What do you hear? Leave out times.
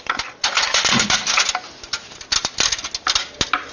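A small pry bar working an old metal exhaust manifold gasket off its studs on the engine: bursts of metal scraping, clicking and rattling, with short pauses between.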